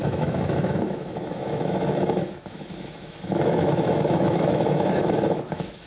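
Electrical activity of hand muscles, picked up by a wrist electrode and played through a loudspeaker: a loud, dense, low crackle. It drops away for about a second near the middle as the muscle relaxes, returns, and stops just before the end.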